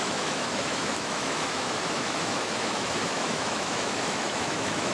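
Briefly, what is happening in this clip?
Rushing mountain stream: a steady, unbroken rush of water.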